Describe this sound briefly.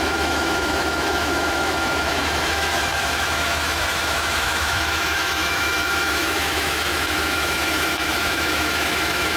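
Small induction heater running steadily while melting bronze in a graphite crucible: a constant high-pitched electrical whine over a steady fan-like hiss and a low hum.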